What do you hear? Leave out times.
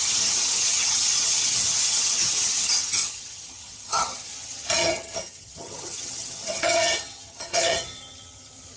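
Beans-and-carrot stir-fry sizzling in a wok while it is stirred with a metal spatula, with light taps of the spatula on the pan.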